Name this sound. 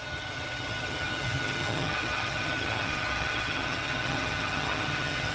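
milling machine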